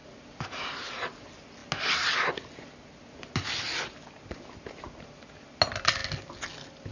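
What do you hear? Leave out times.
Shaggy, sticky milk-bread dough being worked by hand on a bamboo cutting board.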